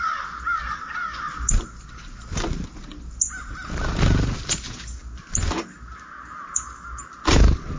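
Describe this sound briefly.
Crows cawing in several harsh bouts of repeated calls, over short high chirps of small birds and scattered sharp taps.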